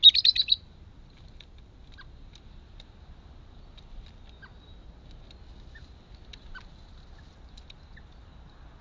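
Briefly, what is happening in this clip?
Small birds chirping.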